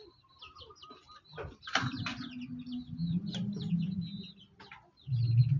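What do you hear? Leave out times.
Chicks peeping in many short, high chirps while foraging.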